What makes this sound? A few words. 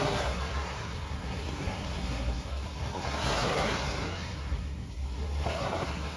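ocean waves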